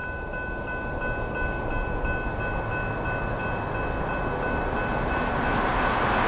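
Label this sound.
train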